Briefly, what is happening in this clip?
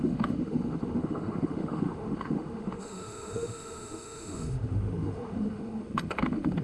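Scuba diver breathing through a regulator underwater.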